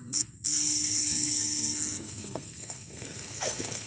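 Homemade high-voltage electric fishing shocker buzzing as its current is switched into the water: two brief blips, then held on for about a second and a half before it cuts off.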